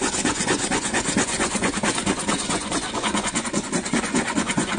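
A coin scraping the silver scratch-off coating from a paper instant lottery ticket, in a quick continuous run of back-and-forth strokes.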